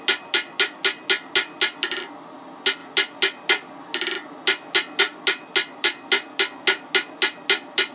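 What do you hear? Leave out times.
Hand hammer striking a red-hot bar of high-carbon coil-spring steel on an anvil, drawing it out on the square.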